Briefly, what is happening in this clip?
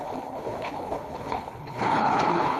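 Airsoft guns firing in an indoor arena.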